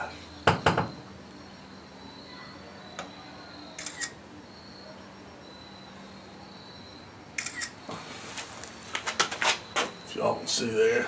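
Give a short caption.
Smartphone camera shutter clicks and light handling knocks as photos are taken.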